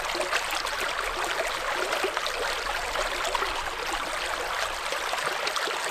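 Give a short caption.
Shallow rocky stream flowing and bubbling over stones in a steady rush.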